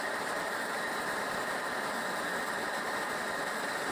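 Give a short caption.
Large gas blowtorch burning at full flame, a steady rushing noise, as it heats a copper model boiler for silver soldering.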